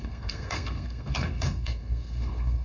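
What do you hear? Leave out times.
Scattered small, sharp clicks and taps of a screwdriver working the screw terminals and wires of a wall socket, irregular and faint.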